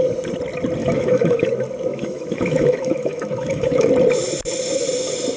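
Underwater sound of a scuba diver breathing through a regulator: continuous bubbling and crackling, with a high hiss about four seconds in that lasts just over a second.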